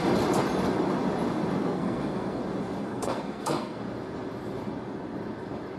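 Passenger train of Ukrainian coaches rolling away after its last coach passes, its wheel-on-rail noise fading steadily. Two sharp clacks come close together about halfway through.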